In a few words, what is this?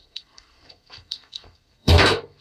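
knock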